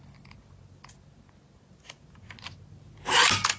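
Paper trimmer cutting a strip of patterned paper: a few faint ticks of the paper and trimmer being handled, then a short, loud rasp of the blade sliding through the paper near the end.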